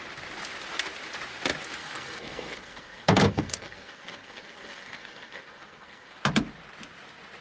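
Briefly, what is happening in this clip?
Light rain pattering on a small van's roof, heard from inside the cabin, with scattered drips and clicks.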